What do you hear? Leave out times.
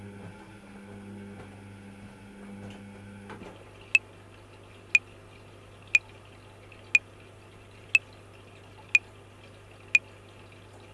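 Top-loading washing machine running with a steady hum.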